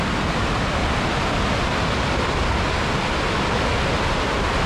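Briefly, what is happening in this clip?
Swift river water rushing: a loud, steady, even noise that does not change.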